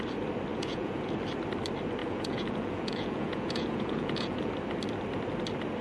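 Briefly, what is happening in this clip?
Steady car road and engine noise heard from inside the cabin while driving, with frequent irregular little clicks and ticks from the camera's hanging strap rattling against the camera.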